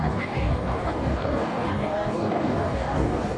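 Steady hubbub of a large crowd of runners and spectators, many voices talking at once.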